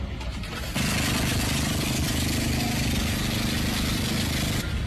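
An engine running, a steady low hum under a loud hiss, which comes in abruptly about a second in and cuts off sharply near the end.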